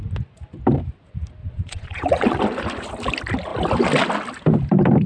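Water splashing and sloshing against the side of a small wooden fishing boat, with a louder splash just before the end.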